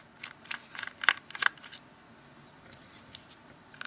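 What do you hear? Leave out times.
A small T5 Torx screwdriver undoes the tiny screws in a Nokia Lumia 610's plastic frame while the phone is turned in the hand. The sound is light, irregular clicks in short clusters, with pauses between them.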